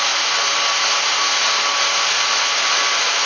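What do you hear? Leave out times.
Portable band saw with a 14-teeth-per-inch blade cutting through rectangular steel tubing under the saw's own weight: a steady motor and blade noise with a thin high whine that holds unchanged.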